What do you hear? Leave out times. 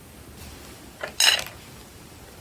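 Scattered light clicks and taps of small plastic nail polish bottles and caps being handled, opened and closed.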